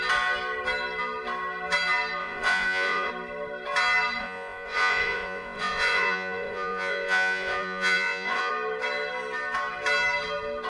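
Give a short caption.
Full peal of three bronze church bells tuned F♯, B and D♯ (cast 1582, 1604 and 1947), all swinging and ringing together.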